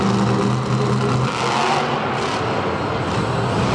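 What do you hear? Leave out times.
Monster truck engines revving hard, the pitch rising and falling again and again through a wheelie run.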